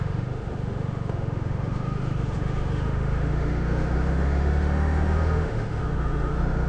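Yamaha sport motorcycle riding along a rough road, its engine running steadily with road and wind noise; the low engine note shifts about five and a half seconds in.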